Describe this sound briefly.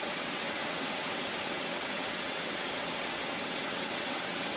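CNC machining centre milling tough-pitch copper with a small ball-nose carbide end mill, spindle at 16,800 rpm: a steady, even hiss that doesn't change.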